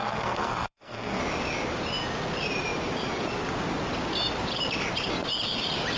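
Small birds chirping in short calls over a steady background hiss, the calls coming more thickly in the last two seconds.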